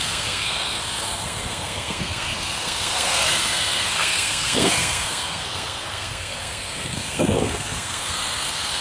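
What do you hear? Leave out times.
JJRC H8C toy quadcopter's geared motors and propellers whirring in flight, the pitch of the buzz sweeping up and down as it moves about; its motor gears run on freshly fitted ball bearings.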